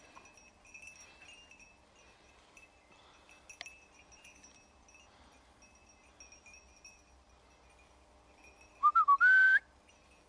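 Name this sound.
whistle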